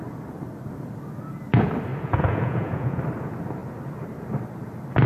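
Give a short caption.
Aerial fireworks display.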